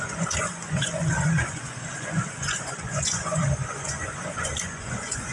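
A person chewing and biting a soft bibingka (Filipino rice cake baked in banana leaf) close to the microphone: quiet, irregular mouth clicks and smacks.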